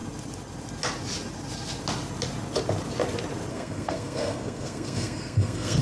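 Hands handling and turning over a homemade speaker box on a desk: a scattered series of light clicks and taps, with two duller thumps near the end.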